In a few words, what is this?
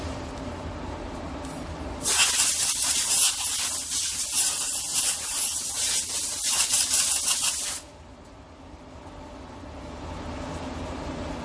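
air blow gun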